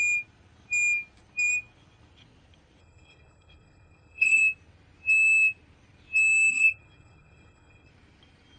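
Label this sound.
audio feedback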